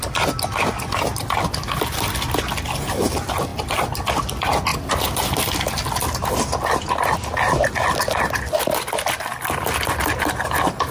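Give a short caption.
Pot-bellied pig eating cereal from a stainless steel bowl: continuous crunching and chewing, with many sharp, irregular clicks.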